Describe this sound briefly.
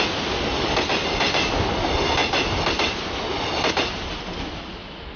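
Train running on rails, its wheels clicking rapidly over the rail joints.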